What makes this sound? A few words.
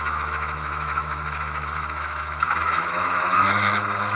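model boat motor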